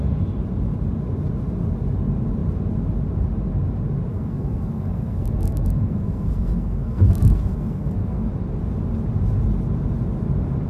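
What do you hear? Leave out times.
Steady low rumble of a car driving through city streets, road and engine noise heard from inside the cabin.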